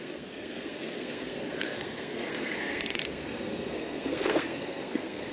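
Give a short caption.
Fishing reel ratcheting in several short bursts of clicking, over a steady hiss, while a hooked carp is being played.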